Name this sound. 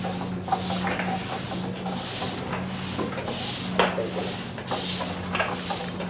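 push broom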